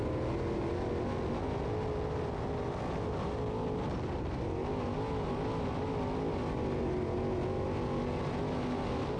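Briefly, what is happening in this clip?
Dirt-track race car engines running at speed, their pitch rising and falling continuously as the cars lap the track.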